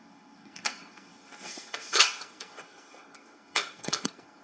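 Hard plastic Mega Bloks toy car pieces clacking and knocking together as a toddler tries to fit a part on: a handful of sharp clicks, the loudest about two seconds in and a quick few more near the end.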